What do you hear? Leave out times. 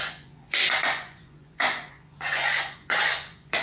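Metal spoon scraping the inside of a small stainless steel saucepan to get the last thick lemon cream out.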